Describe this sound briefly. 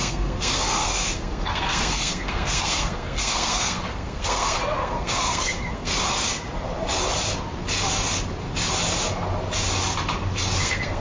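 Aerosol spray can hissing out paint in many short, rapid bursts.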